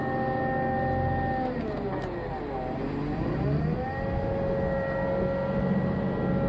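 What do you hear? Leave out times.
John Deere 544K wheel loader's diesel engine running hard under hydraulic load while scooping and lifting a bucket of chicken litter.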